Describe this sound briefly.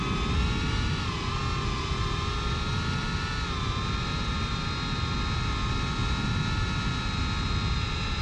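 Brushless motors and propellers of a Cinelog 35 FPV cinewhoop drone whining in flight, holding a fairly steady high pitch over a low rushing noise.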